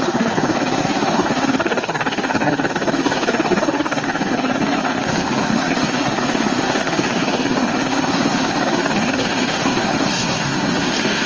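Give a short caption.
Sikorsky UH-60 Black Hawk's twin turboshaft engines and rotors running on the ground: a steady, loud rush of rotor noise with a constant high turbine whine.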